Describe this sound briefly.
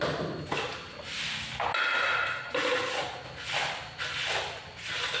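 Plastic plate scraping and knocking on a tile floor as a monkey grabs and tilts it: a string of short scrapes.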